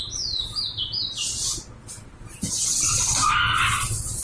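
A bird sings a quick run of about five high whistled notes, each stepping down in pitch. About two and a half seconds in, a marker scratches across the board for about two seconds.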